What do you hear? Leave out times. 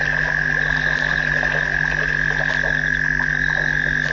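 Frog chorus at a waterhole at night.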